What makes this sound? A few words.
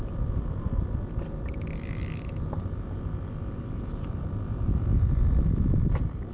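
wind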